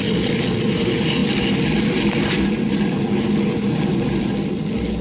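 Geared hand winder whirring steadily as it winds the stretched rubber motor of a rubber-powered model helicopter.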